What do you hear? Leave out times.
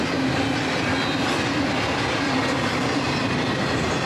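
A BNSF double-stack container train rolling past at trackside: a continuous noise of steel wheels on rail with clickety-clack from the wheels over the rail joints.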